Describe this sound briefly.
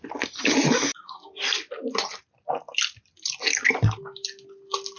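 Close-miked mukbang eating: bites into glazed chicken drumsticks and wet, smacking chewing with some crunch, in irregular bursts with short pauses.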